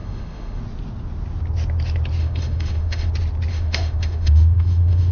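Shop rag rubbed quickly back and forth over a greasy bicycle crank arm and spindle, short rasping strokes about four a second, wiping off built-up gunk. A low rumble underneath grows louder about four and a half seconds in.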